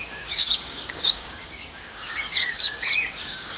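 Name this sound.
birds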